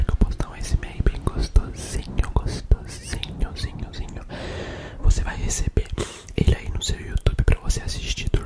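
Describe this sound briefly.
ASMR mouth sounds made right against the microphone.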